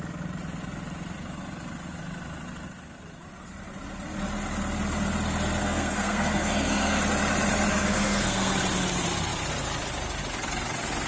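Diesel engine of an ACE 12XW hydra mobile crane running steadily, growing louder about four seconds in after a brief lull. At the start the engine of a passing motorcycle fades away.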